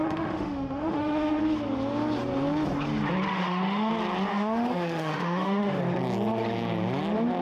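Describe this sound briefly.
Straight-piped 1JZ straight-six in a drifting Nissan S13, revved hard.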